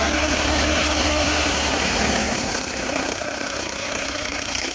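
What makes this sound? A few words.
motorcycle engine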